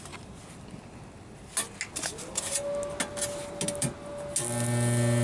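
Homemade spot welder buzzing loudly for about a second as current passes through the electrodes clamped on thin galvanized sheet, then cutting off suddenly. It is held on long enough to burn a hole through the sheet. A couple of sharp metallic clicks come first, as the electrodes are set on the metal.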